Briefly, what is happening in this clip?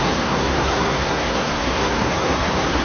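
Heavy rain pouring steadily on a wooden deck and the surrounding trees.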